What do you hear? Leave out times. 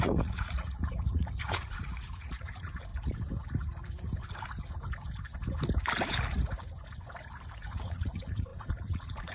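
Two common snapping turtles fighting in shallow muddy water.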